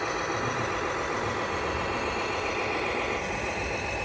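Radio-controlled scale model Fendt 1050 tractor driving while pulling a tipper trailer, making a steady motor sound with a high whine over it.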